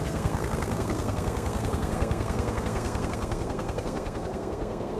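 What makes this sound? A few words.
helicopter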